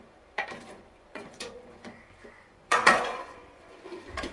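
A spatula knocking and scraping against a metal cooking pot while a curry is stirred, several separate clanks with a short ring. About two and a half seconds in comes the loudest, ringing clank as a steel lid is set onto the pot.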